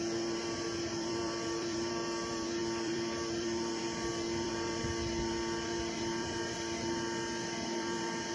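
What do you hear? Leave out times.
AOKE CNC flatbed cutting plotter running while its tool head cuts and creases a sheet of corrugated cardboard: a loud, steady hum with a high hiss and no breaks, typical of the vacuum hold-down table running under the moving gantry.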